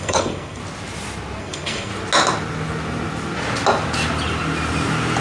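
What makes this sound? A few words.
plastic ball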